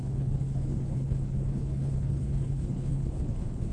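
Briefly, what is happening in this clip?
Cabin noise inside an Airbus A330-200 on approach: a loud, steady rush of engine and airflow noise.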